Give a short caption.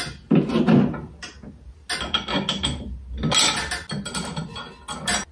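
Steel harrow hardware being fitted: a U-bolt, washers and lock nuts clinking and clanking against the steel bracket as they are put on and tightened with a wrench. Irregular sharp metallic knocks.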